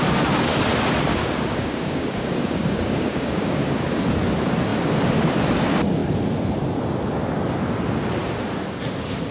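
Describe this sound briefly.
Ocean surf: waves breaking and washing up onto the sand in a continuous rush that swells louder as each wave breaks.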